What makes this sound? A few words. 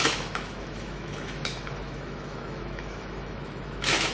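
plastic bag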